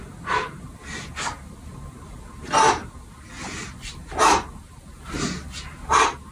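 A man's sharp, forceful exhales in time with one-hand kettlebell swings, about one every second and a half. The first few are soft and the breaths grow much louder from about two and a half seconds in as the swings build.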